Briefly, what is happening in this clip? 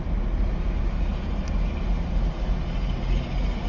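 Steady low engine rumble of semi-trucks idling and moving slowly, heard from inside a vehicle, with a few light clicks.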